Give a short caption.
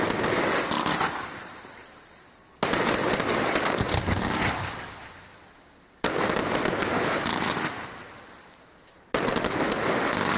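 Aerial fireworks shells bursting overhead in quick succession.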